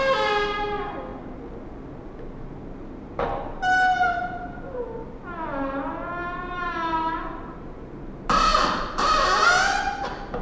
Krügerstraße, Mannheim, Deutschland - Favourite door C 2
Same door as C1 but recorded with a Sound Devices 702 field recorder and a modified Crown - SASS setup incorporating two Sennheiser mkh 20 microphones.
Baden-Württemberg, Deutschland